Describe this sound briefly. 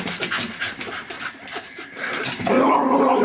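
Staffordshire bull terrier growling and barking in five short bursts, with fainter clicking and panting between them.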